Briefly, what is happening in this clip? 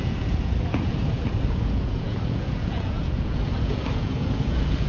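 Busy city street ambience: steady traffic noise with voices of passers-by talking.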